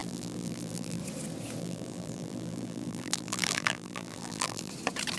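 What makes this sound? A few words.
rawhide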